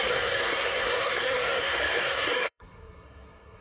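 Handheld hair dryer blowing, a loud steady rush with a hum, cutting off abruptly about two and a half seconds in; then a faint steady hiss.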